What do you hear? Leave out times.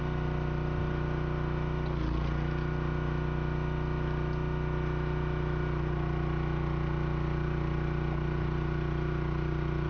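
Engine-driven hydraulic log splitter running at a steady speed while its ram pushes logs through the wedge, with wood cracking and splitting now and then.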